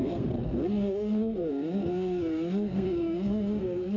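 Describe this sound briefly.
85cc two-stroke motocross bike engine heard from the rider's helmet, revving up and dropping back over and over as the bike accelerates, shifts and slows through the track's corners.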